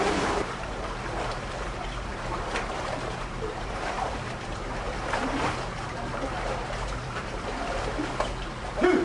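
Swimmers splashing and churning the water of a pool, with scattered small splashes. A steady hum cuts off suddenly about half a second in, and brief voices come in near the end.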